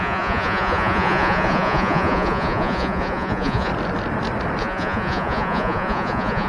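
Steady rushing noise of riding a bicycle, wind and rolling tyres, with faint light ticking throughout.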